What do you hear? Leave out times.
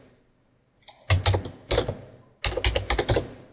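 Typing on a computer keyboard.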